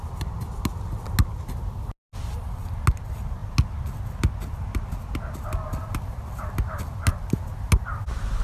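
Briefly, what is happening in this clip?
Soccer ball being juggled and kicked.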